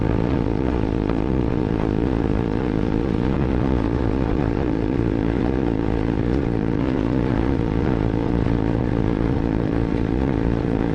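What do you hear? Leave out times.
2006 Arctic Cat 500 ATV's single-cylinder four-stroke engine running steadily, its pitch holding level.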